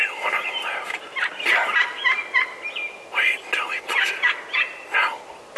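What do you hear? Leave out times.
Merriam's wild turkey gobblers gobbling over and over.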